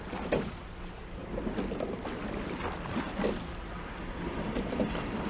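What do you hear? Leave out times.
Double scull rowing shell under way on choppy water: water washing and splashing along the hull, with wind buffeting the microphone.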